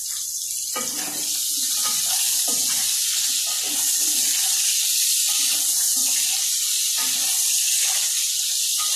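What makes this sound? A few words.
frying pan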